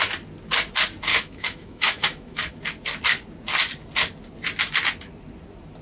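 QiYi smart 3x3 speed cube being turned by hand, a quick, irregular run of about twenty plastic clacks as the layers are twisted through a scramble sequence. The turning stops about five seconds in, as the scramble is complete.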